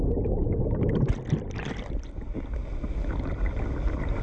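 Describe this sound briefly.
River water rushing and splashing around a raft.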